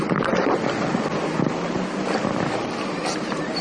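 Small dog gnawing and mouthing a rubber toy: a quick run of sharp clicks and scuffs in the first second, another burst about one and a half seconds in, then softer scattered ticks.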